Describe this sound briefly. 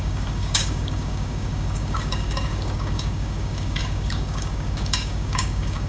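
Shiba Inu eating from a stainless steel bowl: scattered clicks and clinks of teeth, tongue and food against the metal.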